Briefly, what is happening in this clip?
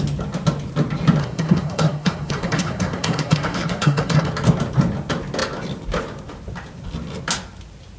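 Small clicks, ticks and rustling of hands handling wiring and connectors inside a furnace cabinet.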